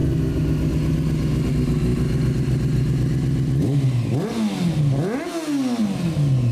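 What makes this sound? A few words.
motorcycle engine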